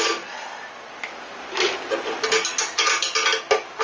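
A steel hand wrench clinking and scraping against the mounting bolts of an air compressor's electric motor as the bolts are worked loose by hand. One sharp clink at the start, then a run of quick metallic clinks from about two seconds in.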